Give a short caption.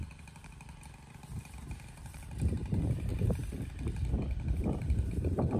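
Small-engine pole saw running while cutting branches out of a tall bush.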